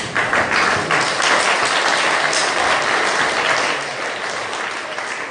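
Audience applauding: dense clapping that swells within the first half second, holds steady for a few seconds and then tapers off toward the end.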